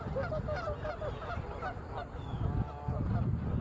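A flock of Canada geese honking, a quick run of calls in the first two seconds, then fewer and more spread out.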